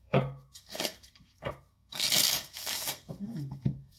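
A small deck of paper oracle cards being handled and shuffled by hand. There is a sharp knock about a third of a second in, a few soft clicks, then about a second of riffling cards near the middle.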